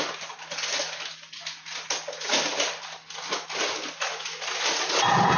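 Butter crackling and sputtering in a hot nonstick frying pan as a wooden spatula pushes it around, in short irregular crackles. A louder burst of sound comes near the end.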